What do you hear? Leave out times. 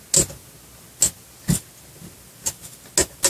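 Irregular light clicks and taps, about a dozen, from a printed-plastic Greg's extruder with its stepper motor and small metal hardware being handled and adjusted by hand.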